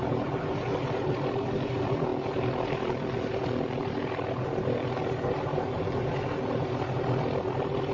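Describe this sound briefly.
Helicopter hovering in place: a constant, even drone of rotor and engine with several steady held tones, loud and unchanging throughout.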